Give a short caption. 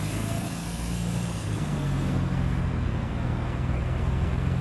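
City buses' engines running as they pull away and pass, the engine note stepping up and down through gear changes over steady road noise.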